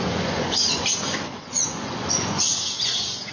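Two high, thin animal calls, each about a second long, rising in pitch and then holding high. The first comes about half a second in, the second near the end.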